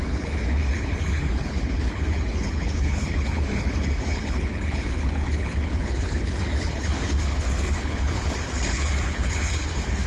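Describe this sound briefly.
Freight train of boxcars and tank cars rolling slowly past: a steady rumble of wheels on the rails.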